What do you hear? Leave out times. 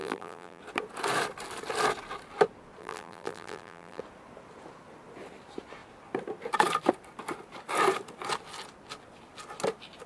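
Wooden logs being set and shifted on a stack between wooden stakes.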